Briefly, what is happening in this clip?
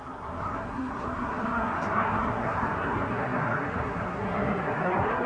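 Jet engines of a formation of display jets flying overhead.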